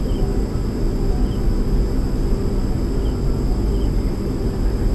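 Crickets trilling steadily, with faint short chirps about once a second, over a low background hum.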